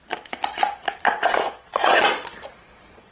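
A small wooden box and its lid being handled: a run of light wooden knocks and clacks, with a longer rustling scrape about two seconds in.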